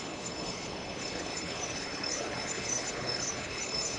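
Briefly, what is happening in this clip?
Large engine lathe facing a steel disc: the cutting tool grinds steadily against the spinning workpiece with a high, steady squeal over the top.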